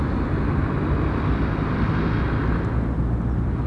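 Distant jet engines of a twin-engine widebody airliner on final approach: a steady, low, rumbling roar. The higher hiss thins out about three seconds in.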